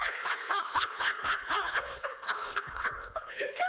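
Two people laughing hard, a quick run of short rising-and-falling "ha" bursts, with several sharp hand claps among them.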